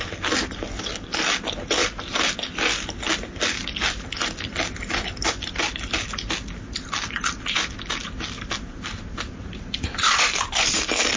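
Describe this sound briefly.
Close-miked crunching and wet chewing of panipuri: crisp, hollow fried puri shells filled with spiced water and a chickpea-potato filling breaking and being chewed.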